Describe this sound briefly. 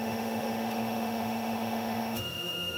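Stepper motors of a RepStrap 3D printer whining steadily as they drive the extruder carriage and print bed through a test pattern. The pitch jumps to a new set of steady tones with each new move.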